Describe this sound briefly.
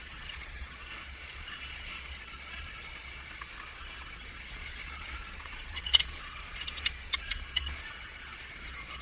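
Small metal clinks of hand tools and fittings, now and then, as work goes on in a jet ski's engine compartment, over a low steady rumble.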